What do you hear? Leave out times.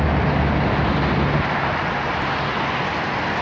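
Steady outdoor city ambience: a constant rush of distant vehicle traffic.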